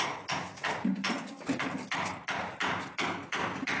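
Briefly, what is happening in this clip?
Steady hammering.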